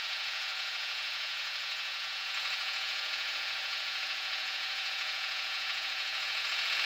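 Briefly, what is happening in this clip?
Farm tractor diesel engine running steadily with a rattle.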